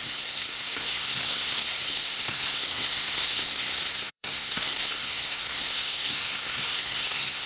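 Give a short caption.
Chopped onions sizzling in hot oil in a nonstick pan while being stirred with a spatula. This is the early sauté as the onions soften.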